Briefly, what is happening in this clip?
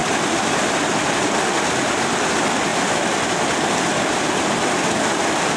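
Creek water rushing over rock ledges in a whitewater rapid: a steady, loud rush.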